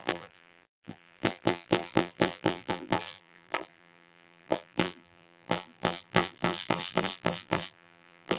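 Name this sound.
hammer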